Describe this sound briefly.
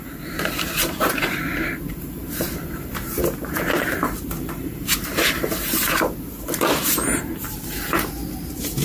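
Soft paper and card rustling and sliding as a card slipcover and paper obi strip are worked off a photobook.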